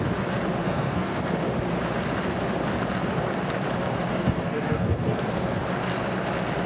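Steady running noise of a lawnmower towing a trailer along a gravel road, with wind buffeting the microphone.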